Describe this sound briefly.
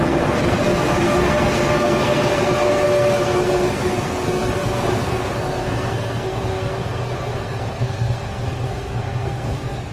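TRA PP Tze-Chiang electric push-pull express train departing the station, a continuous rumble of the train running on the rails with a faint whine.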